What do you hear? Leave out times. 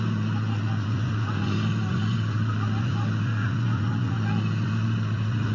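Tractor engine running at a steady, unchanging pitch, a low even hum, with the tractor reared up on its rear wheels and bogged in mud. Faint voices call out over it now and then.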